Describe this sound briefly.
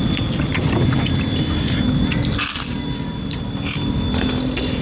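People eating rice and fried fish by hand: chewing and lip-smacking mouth noises.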